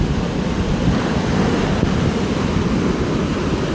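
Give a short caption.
Sea surf breaking and washing up a sandy beach.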